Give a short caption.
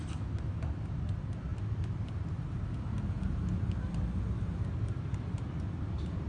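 Road traffic: a steady low rumble of passing vehicles, with scattered light clicks and taps over it.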